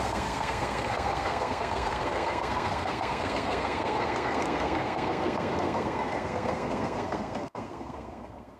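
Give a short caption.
Narrow-gauge steam train running past with its coaches, wheels clicking over the rail joints.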